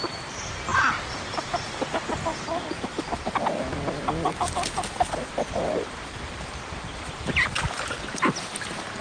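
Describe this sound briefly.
A flock of domestic ducks quacking over and over, with chickens clucking among them, at feeding time.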